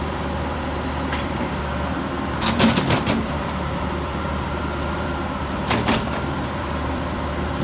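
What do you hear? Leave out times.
John Deere 310SE backhoe loader's diesel engine running steadily while the backhoe boom, bucket and stabilizers are worked.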